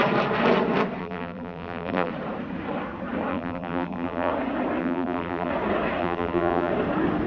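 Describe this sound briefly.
F-15 fighter jet flying a display pass, its twin jet engines loud and rumbling.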